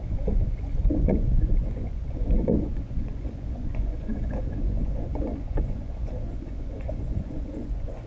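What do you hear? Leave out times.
Canoe out on open water: a steady low rumble of wind and water, with scattered knocks of the paddle and gear against the canoe's hull.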